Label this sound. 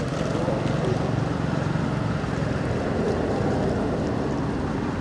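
background noise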